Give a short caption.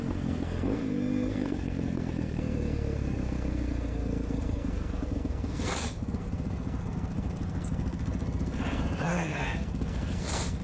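Honda XR250 Tornado's single-cylinder four-stroke engine under way, heard from the rider's seat.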